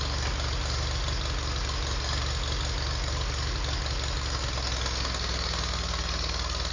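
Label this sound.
tractor engine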